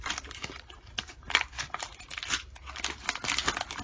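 Foil trading-card pack wrapper being crinkled and torn open by hand, with irregular crackling throughout.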